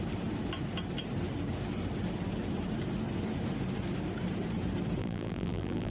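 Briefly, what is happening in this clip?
Steady rumbling background noise.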